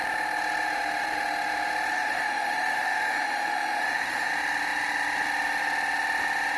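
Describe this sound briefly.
Motor of an RC model pilot boat, picked up by a camera on its deck.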